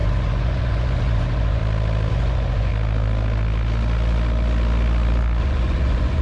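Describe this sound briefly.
Cessna 140A's engine and propeller running steadily.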